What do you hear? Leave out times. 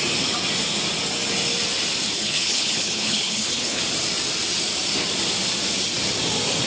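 Arc welding on a steel compactor body: a steady, loud crackling hiss that runs on without a break, over general factory noise.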